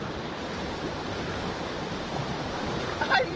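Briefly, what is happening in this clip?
Steady rushing of a fast-flowing river current around a wading angler.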